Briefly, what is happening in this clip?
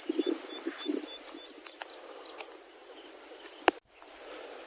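A steady, high-pitched insect trill, with soft rustling steps through grass.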